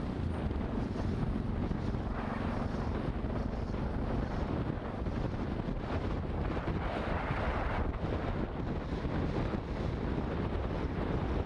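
Wind rushing over the microphone of a moving motorcycle, a steady loud rumble with the bike's engine and road noise under it.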